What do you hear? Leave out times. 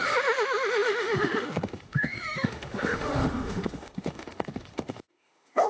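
A sequence of animal sounds.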